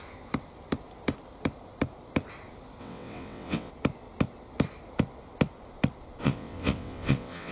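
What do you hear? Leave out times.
A hand hammer striking the top of a wooden stake, driving it into garden soil: five quick blows, a short pause.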